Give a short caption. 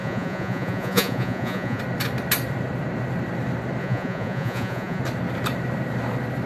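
A boning knife working meat off a back bone with ribs.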